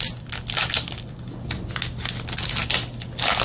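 Foil Pokémon booster pack wrapper crinkling as it is handled and torn open, a run of sharp crackles with the loudest ones near the end as the foil tears.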